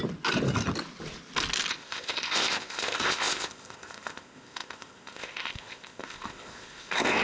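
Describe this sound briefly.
Footsteps crunching and clattering over loose lava rock rubble, in irregular bunches of steps with two short pauses.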